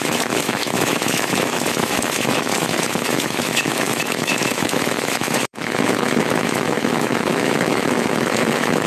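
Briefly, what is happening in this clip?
Steady rain falling and pattering on the ground and roofs.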